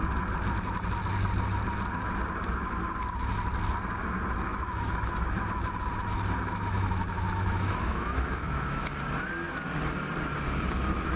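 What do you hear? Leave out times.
Midget race car engine heard close up from its own cockpit, running at low speed in a pack of other midgets, its pitch slowly rising and falling with throttle.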